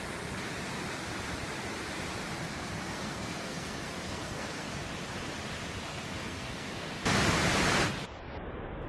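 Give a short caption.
Dam outflow water rushing and churning over concrete in a steady noise, with some wind on the microphone.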